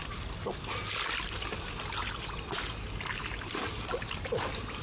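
Gloved hands splashing and sloshing in shallow muddy canal water while groping under a grassy bank for fish: a handful of short, separate splashes about a second apart.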